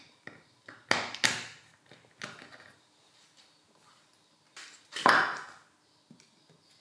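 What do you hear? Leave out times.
Handling noise of a hard plastic power-tool housing on a wooden workbench: a series of short knocks and scrapes as it is picked up, turned and set down.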